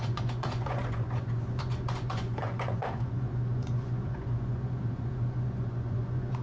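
Typing on a computer keyboard: a quick run of keystrokes lasting about three seconds, then a single click about three and a half seconds in and another near the end. A steady low hum runs underneath.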